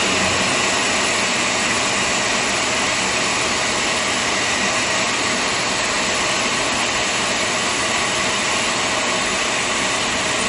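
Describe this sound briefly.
Dyson Airwrap styler blowing air through its curling barrel, a steady whoosh and hiss, while a wrapped section of hair is held on the barrel to set the curl.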